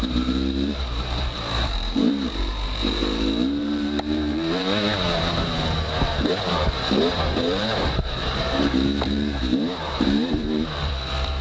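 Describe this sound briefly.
Yamaha YZ250X two-stroke dirt bike engine, revving up and down over and over.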